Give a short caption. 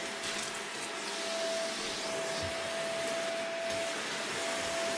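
Upright vacuum cleaner running, its hose wand sucking along the carpet edge at the baseboard: a steady motor whine over a rush of air. The cleaner is pre-vacuuming dirty carpet before it is cleaned.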